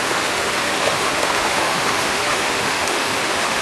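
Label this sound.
rain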